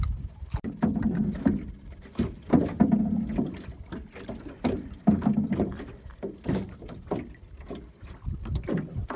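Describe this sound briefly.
Wind buffeting the microphone and water lapping against a small boat on choppy water, with the splashing of a hooked fish thrashing at the surface. The noise comes in uneven gusts.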